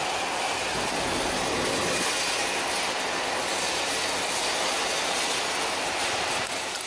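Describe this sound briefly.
Sunflower seed cooling machine running: overhead axial fans blowing down onto a moving mesh-belt conveyor of roasted seeds, a steady mechanical rattle and rush of air.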